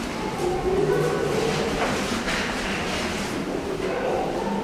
Fête des Morts
Cimetière du Père Lachaise - Paris
Chambre funéraire du colombarium en sous-sol
Paris, France